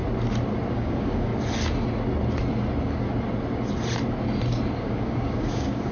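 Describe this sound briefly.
Magic: The Gathering cards being flipped off the front of a hand-held deck one at a time.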